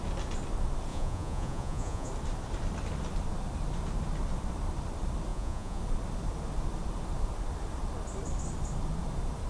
3 minute recording of my back garden recorded on a Yamaha Pocketrak
Solihull, UK, 13 August 2013, 08:00